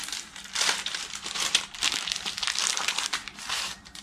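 Clear plastic bag crinkling in irregular crackles as it is opened and a black speaker grill cloth is pulled out of it.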